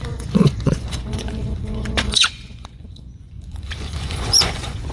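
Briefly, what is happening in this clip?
Macaques moving and feeding on dry leaf litter: scattered soft knocks, rustles and chewing.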